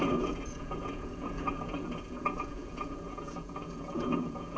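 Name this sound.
mechanical hum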